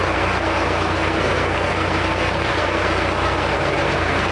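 Steady low background hum with no distinct sounds on top.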